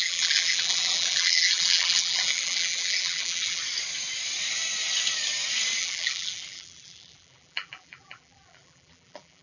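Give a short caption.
Electric hand drill boring into a duralumin (aluminium-alloy) machete handle, the bit squealing as it cuts, enlarging the handle's tang hole so the long tang will fit.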